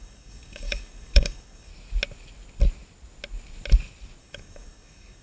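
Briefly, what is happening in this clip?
Mountain bike jolting over a rough dirt trail: a series of irregular sharp knocks and rattles from the bike and its mounted camera, over a low rumble.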